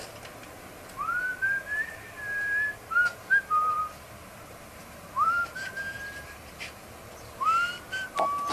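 A person whistling a slow tune in three phrases, each sliding up into a held note, with a few faint clicks between.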